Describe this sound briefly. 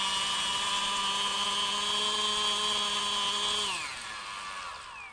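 Small 2215-size 3200 kV brushless motor driving a 3D-printed mini outboard's propeller in water.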